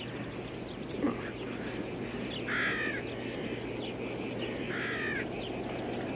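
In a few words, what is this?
crow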